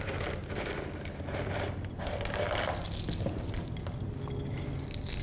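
Crispy fried onions crushed and crumbled between the fingers on a plate, a soft, irregular crackling and crunching.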